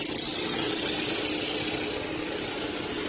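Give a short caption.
Traffic going by.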